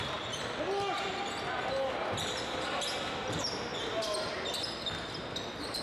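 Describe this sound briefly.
Basketball game on a hardwood gym floor: the ball bouncing, sneakers giving a couple of brief high squeaks, and players' indistinct calls, all echoing in a large hall.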